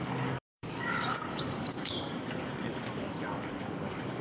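Birds chirping in short high calls over a steady outdoor background hiss, after a brief cut to silence about half a second in.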